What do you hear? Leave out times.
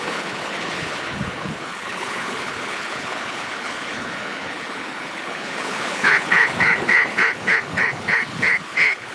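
A mallard duck call blown in quick strings of hen-style quacks.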